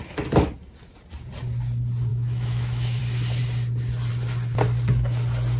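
Denim jeans being handled, with a short fabric rustle about half a second in and another about four and a half seconds in, over a steady low hum that drops out at the start and comes back about one and a half seconds in.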